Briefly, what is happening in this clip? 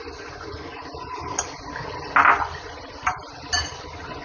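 A handful of separate sharp clinks and taps as a glass bowl and spoon knock against the rim of an aluminium pressure cooker while ginger paste and green chillies are scraped in.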